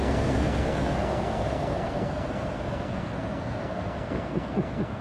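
A vehicle passing close by on the road, a rush of tyre and wind noise with a low engine rumble, loudest at first and fading as it moves away.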